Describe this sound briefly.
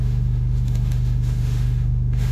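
A steady low hum, with a few faint scrapes and knocks as the snow thrower's dipstick is drawn out of its plastic oil fill tube and handled.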